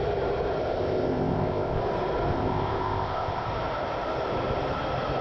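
Washington Metro 7000-series subway train pulling into an underground station and running along the platform: a steady, loud rumble of the passing cars with a held, high whine above it.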